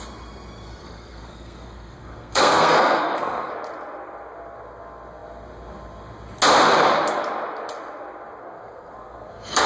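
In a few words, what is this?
pistol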